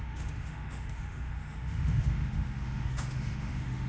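A low engine rumble, as of a motor vehicle running nearby, growing louder with a steady hum about halfway through; a single sharp click sounds near the end.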